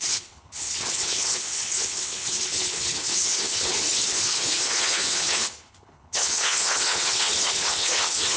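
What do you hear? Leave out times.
Compressed-air spray gun with a siphon cup spraying Purple Power degreaser onto a small-block Chevy V8. It is a loud hiss in bursts.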